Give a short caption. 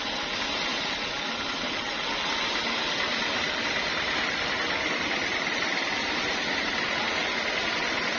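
Sawmill band saw running and cutting through a teak log.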